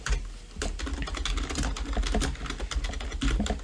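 Computer keyboard being typed on: an uneven run of quick key clicks as a short line of text is typed.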